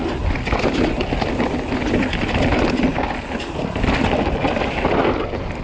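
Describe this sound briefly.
Commencal Meta mountain bike descending a dirt trail: wind buffeting the camera microphone, tyres rolling over the dirt and the bike rattling over bumps, in a continuous rough rush with irregular jolts.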